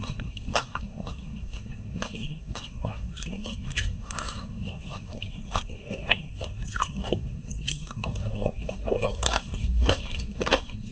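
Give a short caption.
Close-up mouth sounds of a person chewing and crunching spoonfuls of chotpoti, a spiced yellow pea curry with onions, with many irregular wet clicks and crackles. A steady low hum runs underneath.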